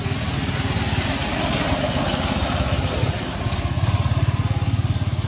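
Motor vehicle engine running steadily, a low rumble of fast, even pulses that grows a little stronger near the end.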